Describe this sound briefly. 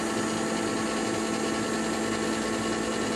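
Electric jeera (cumin) grinding machine, a stainless steel pulverizer, running steadily at a constant pitch while cumin seeds are fed into its hopper and ground.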